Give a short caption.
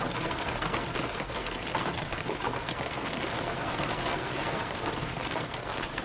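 Light rain falling on a 2001 Pontiac Grand Prix, heard from inside the car: a dense, steady run of small, sharp drop impacts on the car's body.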